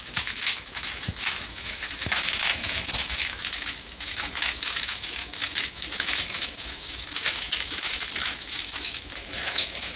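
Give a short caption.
Light, irregular crinkling and crackling made up of many small clicks, like a rustle close to the microphone.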